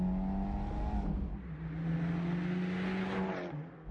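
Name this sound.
car exhaust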